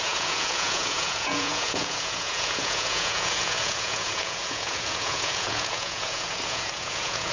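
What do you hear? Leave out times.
Onions and a freshly added ginger, garlic and green chilli paste sizzling in hot oil in a metal kadhai.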